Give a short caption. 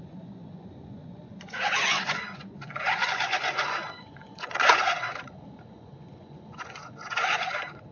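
Radio-controlled tow truck driving on asphalt.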